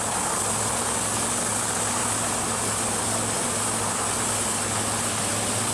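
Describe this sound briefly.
Chain flail delimber-debarker running under load: a steady diesel engine note under the dense noise of the flail drums' chains beating limbs and bark off trees being fed through.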